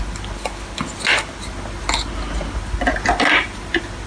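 Light plastic clicks and knocks as the replacement handle piece is handled and fitted into the Stokke Xplory's plastic handle mechanism. There is one sharper click about a second in and a small cluster of clicks near the end.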